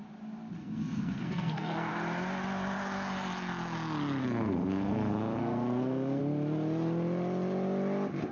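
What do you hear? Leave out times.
A small rally hatchback's engine revving hard and falling back between gears through a cone slalom.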